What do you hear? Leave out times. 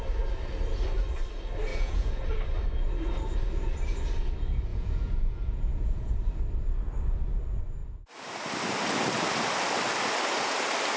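Loaded iron-ore hopper wagons rolling past on the track with a heavy low rumble and faint steady wheel tones.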